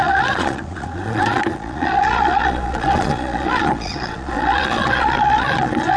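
RC rock crawler's electric drive motor and gearbox whining, the pitch wavering up and down with the throttle, heard from a camera mounted on the truck, with scattered clicks and knocks as the tyres climb over rocks.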